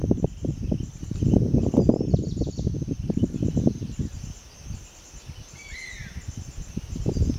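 Forest ambience: insects chirping in a steady pulsing drone, with a bird giving short calls about two and six seconds in. Underneath is a low rumbling noise that dies away past the middle and comes back near the end.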